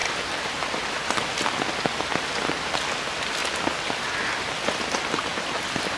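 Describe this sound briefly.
Steady rain falling on puddled water and wet mud, a dense patter of drops.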